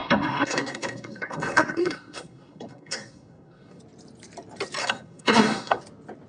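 Metal clanking and clicking as a front strut assembly is shifted and lined up into its upper mount, a rapid run of clinks first, then a few scattered clicks and two short scrapes about four and a half to five and a half seconds in.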